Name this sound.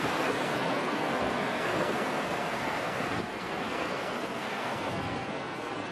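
ocean waves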